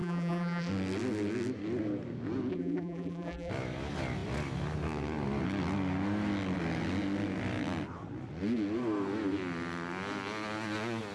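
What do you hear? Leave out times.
Motocross bike engines revving hard, repeatedly rising and falling in pitch as the riders accelerate, shift and back off around the track, with more than one bike heard at once at times.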